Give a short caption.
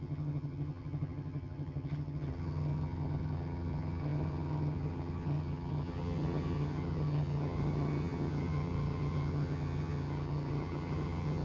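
Suzuki GSX-R150's single-cylinder four-stroke engine running as the motorcycle is ridden through traffic, its revs rising and falling.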